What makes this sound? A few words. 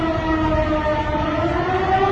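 warning siren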